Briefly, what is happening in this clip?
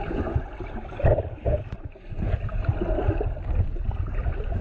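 Creek water gurgling and sloshing right at the microphone, with an irregular low rumbling and scattered small knocks.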